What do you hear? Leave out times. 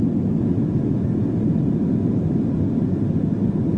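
Airliner cabin noise: a steady low rumble of engines and airflow.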